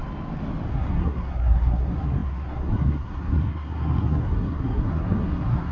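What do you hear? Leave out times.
Heavy cargo trucks' diesel engines rumbling at close range on a dirt road.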